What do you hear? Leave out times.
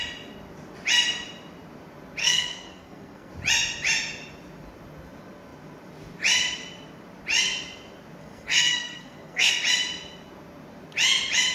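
Pet ring-necked parakeets calling.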